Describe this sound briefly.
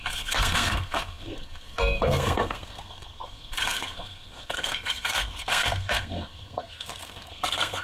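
A busy run of sharp clicks, knocks and snaps.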